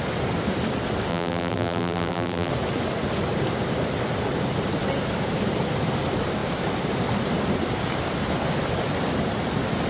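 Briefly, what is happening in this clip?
Steady loud rush of river water pouring and splashing over boulders in a small cascade, right at the microphone.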